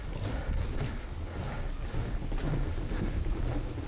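Mountain bike tyres rolling over the wooden slats of a north-shore boardwalk: a steady low rumble with a few sharp knocks, under wind buffeting the camera microphone.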